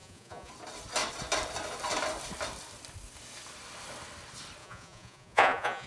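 White wine poured into a hot pan of garlic in olive oil: a sizzling hiss with small crackles starts about a second in, then fades to a faint simmer. A short clatter of pan or stove near the end.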